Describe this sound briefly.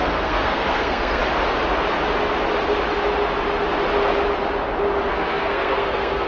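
Boeing 787-9's Rolls-Royce Trent 1000 jet engines on a landing: a steady engine sound on final approach.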